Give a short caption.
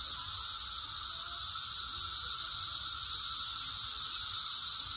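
A dense chorus of Brood X periodic cicadas: a continuous, steady high-pitched drone with a weaker lower hum beneath it, unbroken throughout.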